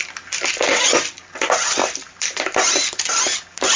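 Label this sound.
belt sander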